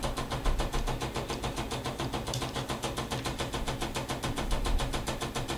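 Homemade 12-volt motor rig spinning steadily, running with a rapid, even pulsing rhythm. A single sharp click about two and a half seconds in.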